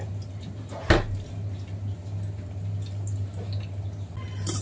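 Readymade potato snacks frying in hot oil in a kadai, with light crackling over a steady low hum. A sharp knock comes about a second in, and a short scrape near the end as the pieces are stirred with a spoon.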